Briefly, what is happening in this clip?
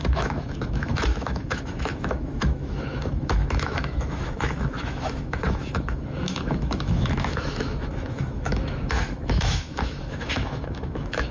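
Plastic toy handling: small clicks and knocks as the figure is fitted onto the bubble gun.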